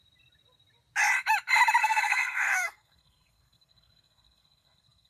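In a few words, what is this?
rooster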